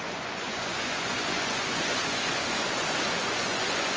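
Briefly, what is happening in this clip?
Sea surf washing onto a sandy beach.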